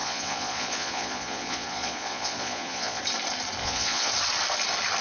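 Potato smileys deep-frying in hot oil: a steady sizzle that grows a little louder about four seconds in, as another smiley is slid into the oil.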